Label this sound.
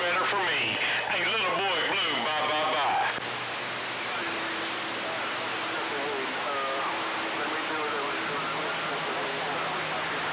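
CB radio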